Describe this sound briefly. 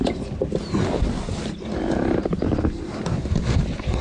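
Handling noise on a boat: scattered knocks and sharp clicks, with a few short squeaks, over a low rumble.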